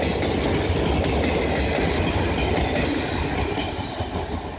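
The coaches of a passenger express train rolling past, with a low rumble and the wheels clicking over rail joints. The sound fades away over the last couple of seconds.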